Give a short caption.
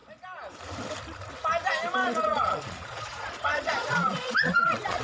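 Muddy floodwater splashing as people wade and push a bamboo raft through it, with children's voices calling and chattering over the water.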